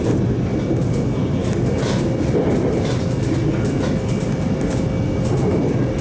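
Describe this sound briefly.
Interior ride noise of a Melbourne High Capacity Metro Train carriage running along the line: a steady rumble of wheels on rail, with scattered short clicks and a faint steady hum.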